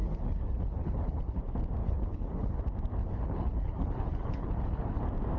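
Wind buffeting the camera's microphone, a steady low rush with faint scattered clicks.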